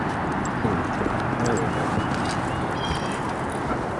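Small clicks and knocks of a hooked crappie being unhooked by hand, one sharper knock a little after two seconds, over a steady hiss.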